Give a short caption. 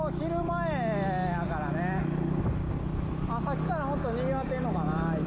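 Motorbike engine running steadily at cruising speed, with wind and road noise. A person's voice sounds over it in several short stretches without clear words.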